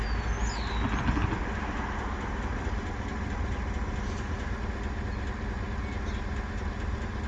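An engine idling steadily, a low even sound that holds without change.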